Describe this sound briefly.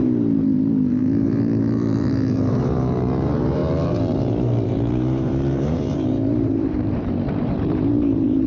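Motocross dirt bike engine racing under hard throttle, heard from a camera mounted on the bike, its revs rising and falling continuously through the whole stretch.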